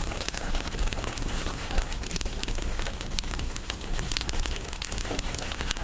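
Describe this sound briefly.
Rain pattering hard on a moving car's windshield and roof, mixed with tyre noise on wet pavement, heard from inside the car: a loud, dense, steady hiss of fine ticks.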